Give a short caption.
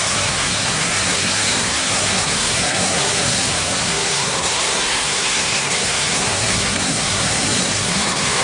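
Westmatic 3 Brush Rollover truck wash at work.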